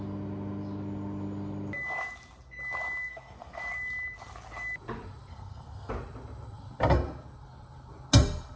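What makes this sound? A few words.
frying meat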